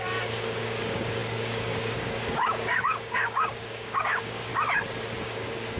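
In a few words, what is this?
dog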